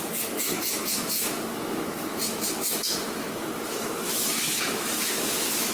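Scissors snipping hair: quick short snips in two runs, about six and then four, with a soft rustle near four and a half seconds in.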